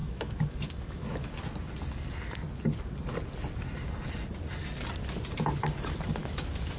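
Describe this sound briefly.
A chef's knife cutting raw pancetta-wrapped steak on a wooden cutting board.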